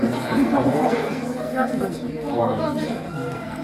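Group of schoolchildren chattering at once, many overlapping voices with no single clear speaker.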